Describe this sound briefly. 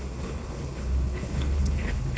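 Crusty baked ciabatta being torn apart by hand, its crisp crust crackling and crunching in many short, irregular crackles.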